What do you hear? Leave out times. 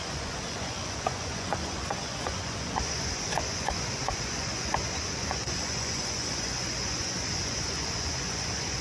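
Kitchen knife chopping on a wooden cutting board.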